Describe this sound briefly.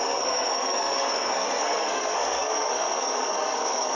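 Hoover DYN 8144 D front-loading washing machine spinning at high speed. A high motor whine climbs slowly in pitch over a steady rushing sound from the drum.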